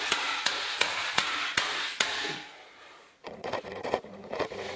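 Hammer blows on a 100 Mbit network switch: about seven hard strikes in quick succession, roughly three a second, then lighter knocks. The switch survives the beating.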